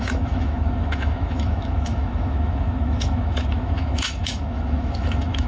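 Irregular small plastic clicks and taps from a clear handheld plastic stationery tool being worked on a paper flashcard, with one sharper click a little over three and a half seconds in. A steady low hum runs underneath.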